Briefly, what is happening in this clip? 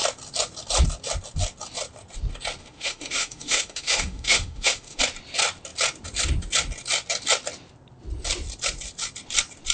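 Frozen almond streusel dough being grated on a handheld metal cheese grater: a fast run of faint rasping strokes, broken by two brief pauses.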